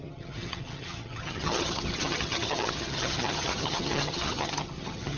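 Heavy rain pattering, louder for about three seconds from about a second in, over a steady low hum.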